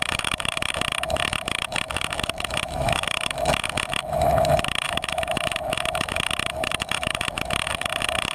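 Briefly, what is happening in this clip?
Bicycle rolling over a bumpy sand and grass trail.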